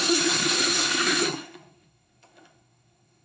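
Power drill spinning a Lee Power Quick Trim cutter to trim and chamfer a 300 Blackout brass case, running steadily at one pitch and stopping just under one and a half seconds in.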